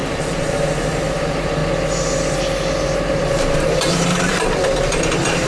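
Case Maxxum 150 tractor engine running steadily under load while pulling a four-furrow Kverneland plough, heard from inside the cab. There are a couple of sharp clicks about three and a half seconds in.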